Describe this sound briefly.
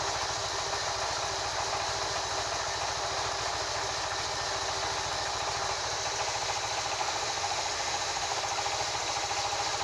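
Large band sawmill running steadily, its blade sawing through wood.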